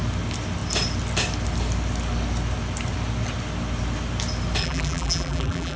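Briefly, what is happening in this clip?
A bloodhound puppy chewing and gnawing on a piece of bread held between its paws, making irregular sharp clicks and smacks of mouth and teeth, over a steady low background hum.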